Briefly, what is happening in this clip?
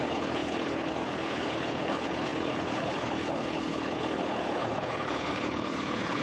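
KTM 350 EXC single-cylinder dirt bike engine running while being ridden.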